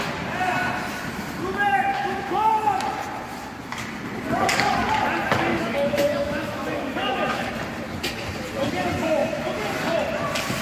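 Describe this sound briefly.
Live sound of a youth ice hockey game in an indoor rink: voices shouting and calling out on and around the ice, with sharp clacks of sticks and puck and occasional thuds off the boards.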